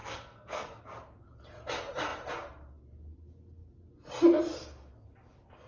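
A person's short, breathy puffs of air, three quick ones and then three more, followed by a louder voiced gasp or snort about four and a half seconds in.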